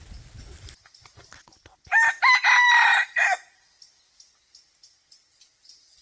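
Red junglefowl rooster crowing once about one and a half seconds in, one short crow of about a second and a half, broken into a few parts.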